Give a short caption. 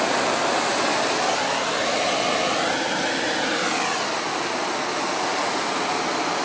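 Heat gun blowing steadily as it heats old underseal on a car's steel inner wing, with the underseal catching alight.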